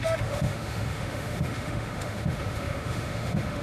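Winch and tow vehicle engine running steadily with a whine, hauling a wrecked car out of a canal on a cable, with a short low knock about once a second.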